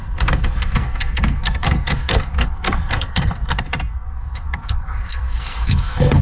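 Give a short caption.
Many quick clicks and light rattles of plastic dashboard trim and fittings being handled and pressed by hand, over a steady low rumble.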